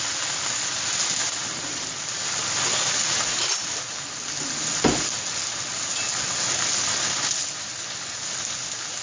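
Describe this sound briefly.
Napa cabbage sizzling as it stir-fries in hot oil in a cast-iron skillet, a steady dense hiss.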